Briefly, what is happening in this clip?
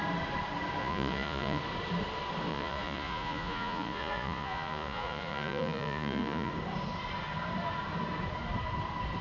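Amusement-park spinner ride running, heard from a rider's seat: a steady mechanical rumble with a constant high whine throughout.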